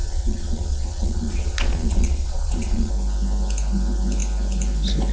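Steady low electrical hum and hiss from a cheap recording microphone, with a couple of faint computer mouse clicks, one about two seconds in and one near the end.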